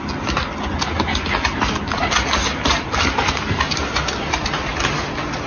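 Irregular light clicks and taps of a Shiba Inu's claws on the floor as it moves about.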